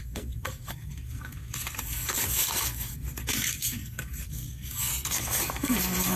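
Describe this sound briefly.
Paper banknotes rustling and snapping as a stack of bills is sorted by hand and laid down in piles, with scattered crisp clicks.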